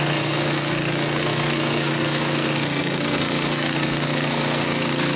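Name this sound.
sawmill engine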